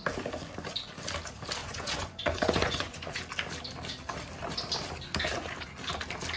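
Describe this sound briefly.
Fish batter being mixed by hand in a bowl: a utensil clicks and scrapes rapidly and irregularly against the bowl amid wet stirring.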